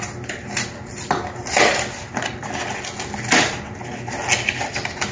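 Cardboard pudding-kit box being opened and handled: a few sharp taps and knocks, the loudest about one and a half seconds in, with light rustling and small ticks between.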